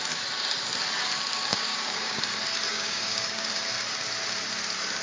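N scale Amtrak Turboliner model train running along its track: a steady, even hiss with a faint thin whine under it, and a single click about one and a half seconds in.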